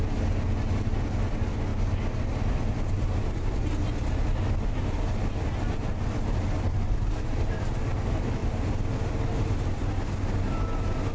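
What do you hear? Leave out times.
Ashok Leyland 160 HP turbocharged bus engine running steadily at cruising speed, with road and cabin noise from the driver's cab.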